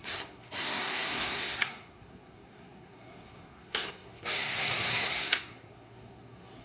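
Cordless drill boring holes into a solid oak tabletop. It makes two runs of about a second each, and each run follows a brief blip of the motor.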